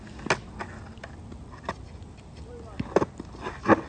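A skateboard on a hard court surface giving a few sharp knocks as the board is popped up and caught during a freestyle trick. There is one light knock about half a second in, and two louder ones near the end.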